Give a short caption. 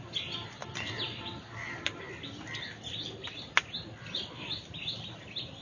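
House crows squabbling over food, with caws, wing flaps and a busy background of chirps from smaller birds such as mynas.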